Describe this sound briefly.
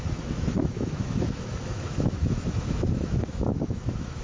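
Wind gusting across the camera microphone: an uneven low rumble that surges and drops irregularly.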